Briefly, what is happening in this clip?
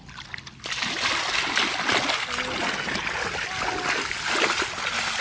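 Barefoot footsteps splashing through shallow muddy floodwater, step after step.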